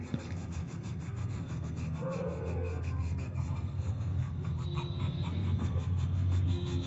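Colour pencil shading on paper: quick, rhythmic back-and-forth scratching strokes.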